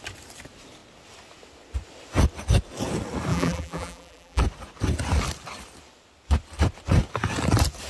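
Irregular crunches and rustles of a person moving over the forest floor, about eight sharper strikes in uneven rhythm, with the loudest a couple of seconds in and again after the middle.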